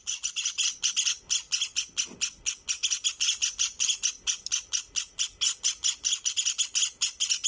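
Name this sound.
bird chick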